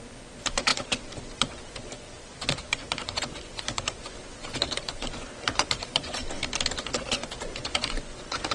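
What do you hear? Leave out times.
Typing on a computer keyboard: a steady run of irregular key clicks.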